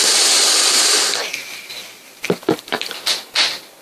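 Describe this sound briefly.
A draw on a vape and the exhale.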